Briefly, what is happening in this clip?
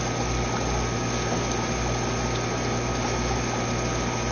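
Aquarium filter or water pump running: a steady trickle of moving water over a constant low electric hum, with a few faint clicks.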